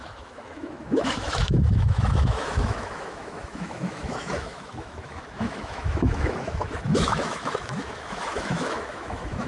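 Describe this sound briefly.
Wind buffeting the microphone over water lapping and sloshing against the side of a boat at sea.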